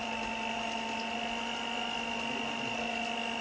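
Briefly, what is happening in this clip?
Electric hand mixer running at a steady speed, its beaters whisking brownie batter in a glass bowl: an even, constant motor whine.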